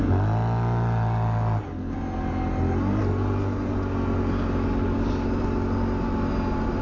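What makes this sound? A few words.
ATV engine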